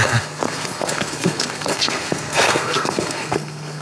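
Footsteps of two people walking on a hard path: a quick, uneven patter of about four steps a second, loudest at the very start.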